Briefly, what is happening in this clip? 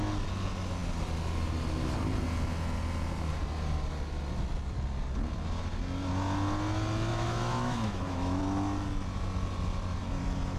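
BMW GS adventure motorcycle engine pulling through the gears on a winding road. Its pitch rises under throttle and drops back at each shift or roll-off, several times, over a steady low drone.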